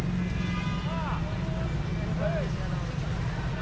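Street market ambience: a loud, steady low rumble, with faint voices of shoppers and vendors in the distance.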